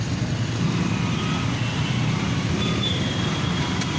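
Auto-rickshaw engine running with a steady low chugging rumble, heard from inside the cab, with street traffic around it.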